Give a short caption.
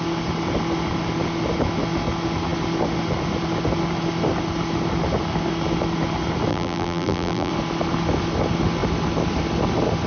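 Yamaha 115 outboard motor towing at speed.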